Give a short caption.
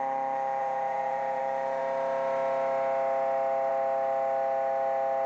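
Pulse motor generator running at low speed, giving a loud, steady whine made of several pitches.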